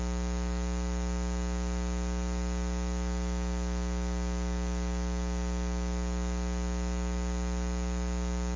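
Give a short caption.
Steady electrical mains hum with many overtones over a faint hiss, unchanging throughout.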